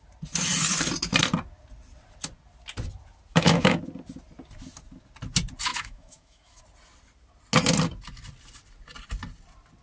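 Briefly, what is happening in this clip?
Parkside 12V cordless reciprocating saw, mounted under a table as a precision saw, running steadily with its blade cutting through a workpiece.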